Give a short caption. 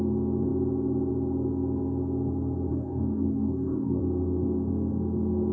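Gong played continuously, a steady, layered wash of many overlapping low tones with no single strike standing out.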